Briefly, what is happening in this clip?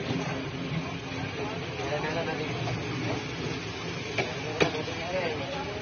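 Train running along the track: a steady rumble with a few sharp clacks, heard from inside the carriage, with people talking in the background.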